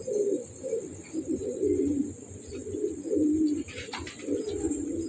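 Domestic pigeons cooing: a run of low, throaty coos, one short phrase after another about every half second.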